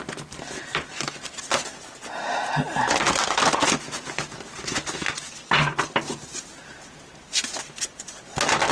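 Stiff paper envelopes and cards handled on a wooden tabletop: irregular rustling and sliding with a few sharp taps, busiest about three to four seconds in.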